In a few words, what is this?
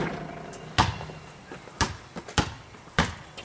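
basketball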